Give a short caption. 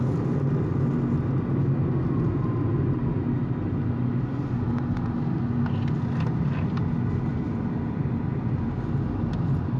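Car cabin noise while driving.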